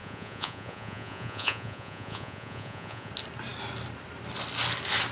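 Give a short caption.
Mouth sounds of a person chewing a falafel wrap sandwich.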